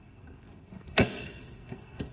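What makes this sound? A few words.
car door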